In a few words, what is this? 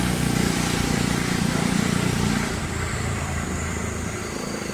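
smoke firework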